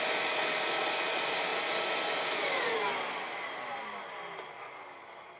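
Hoover Air Cordless Series 3.0 upright vacuum running steadily, then switched off about two and a half seconds in, its motor spinning down with a falling whine that fades away.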